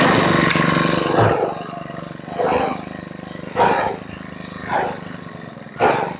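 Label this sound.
brush cutter engine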